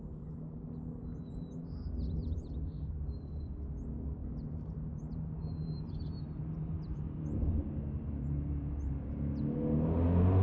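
A 2018 Ford Mustang Shelby GT350's 5.2-litre flat-plane-crank V8 approaching from a distance, its exhaust getting steadily louder and much louder over the last couple of seconds as the car nears. Small birds chirp during the first half.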